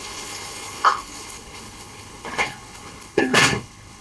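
Onions cooking in an aluminium pan give a faint steady hiss. There is a small knock about a second in and another a little later, then the aluminium lid clanks down onto the pan and rings briefly about three and a half seconds in.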